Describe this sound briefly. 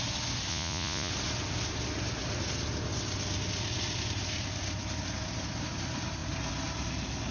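Diesel-hauled train approaching and passing close by. A low engine rumble builds steadily.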